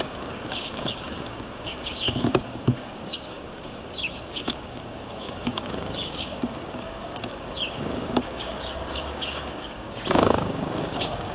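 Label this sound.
bird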